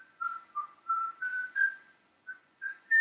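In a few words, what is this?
whistling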